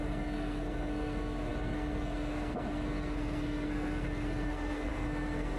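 KATO NK-3600 crane's engine running steadily with a constant hum. One short sharp click about two and a half seconds in.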